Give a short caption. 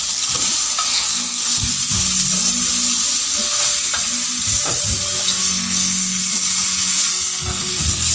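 Sago grubs sizzling steadily in a wok as they fry in soy sauce, with a metal spatula stirring them and scraping and ticking against the pan now and then.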